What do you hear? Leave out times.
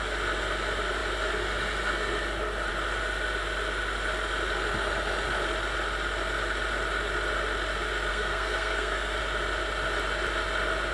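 A Chinese 200 cc motorcycle's engine running steadily at cruising speed, heard from the rider's seat together with wind and road noise, with no change in speed or pitch.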